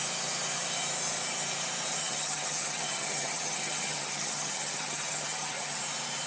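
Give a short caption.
Wood-Mizer LT40 band sawmill running, its band blade cutting lengthwise through a reclaimed Douglas fir piling in a steady, even sawing noise.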